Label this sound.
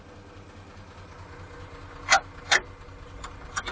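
crane engine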